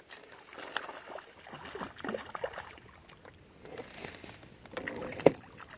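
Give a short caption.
Scattered light splashes and sloshes of water, broken by short knocks.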